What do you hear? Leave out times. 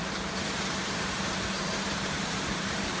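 Fruit packing-line machinery running: a steady mechanical whir of the conveyor and sizer.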